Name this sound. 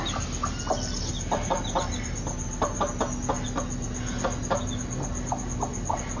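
chicken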